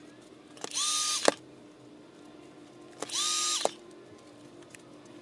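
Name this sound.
heat gun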